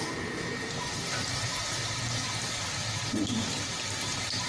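Onion bhaji batter frying in hot oil in a kadhai: a steady faint sizzle, with a few sharp clinks of a steel spoon against the bowl and pan as batter is scooped and dropped in.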